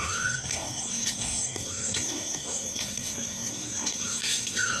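Kittens giving a few thin, high mews, a couple near the start and more near the end, over a steady high insect chirring. A few sharp clicks are scattered through it.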